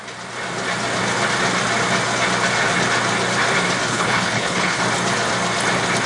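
South Bend metal lathe running with a steady motor hum while a twist drill fed from the tailstock bores into a spinning aluminium part. The cutting hiss builds about a second in and then holds steady.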